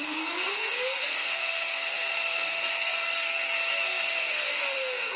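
X7 electric scooter's motor spinning the rear wheel through its chain drive as a test of the newly fitted, adjusted pressure sprocket: a click, then a whine that rises for about a second and a half, holds steady for about three seconds and falls away near the end, over the hiss of the chain running.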